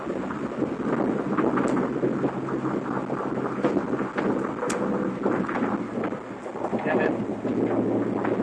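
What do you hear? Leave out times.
Twin-turbo V6 of a Mitsubishi 3000GT VR-4 with upgraded 19T turbos, heard from inside the cabin at freeway speed.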